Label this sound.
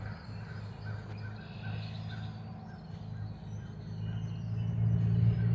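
vehicle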